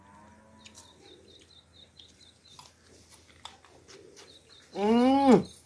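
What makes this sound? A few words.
cow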